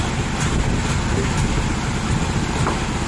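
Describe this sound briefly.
Band sawmill's drive engine running steadily, not cutting.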